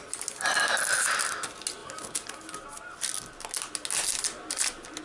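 Foil wrapper of a Pokémon trading card booster pack being torn open: one long rip about half a second in, then scattered crinkling crackles of the foil as the pack is handled.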